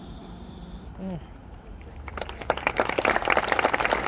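Stadium crowd applauding: clapping starts about halfway through and quickly becomes dense and steady. Before it, the stands are quiet apart from one brief voice about a second in.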